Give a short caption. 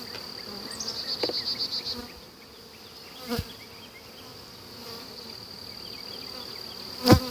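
Honeybees buzzing around an opened hive. Single bees buzz briefly past the microphone several times over a steady high tone. Sharp clicks and knocks come as hive frames are handled.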